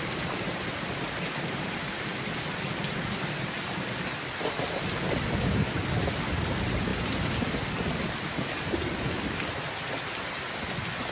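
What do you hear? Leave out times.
Heavy rain pouring steadily in a thunderstorm, with low rolls of thunder rumbling in and out several times.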